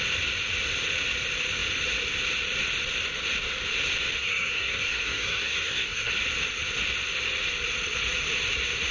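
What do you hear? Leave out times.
Steady wind and road noise rushing over a roof-mounted GoPro on a car driving at speed.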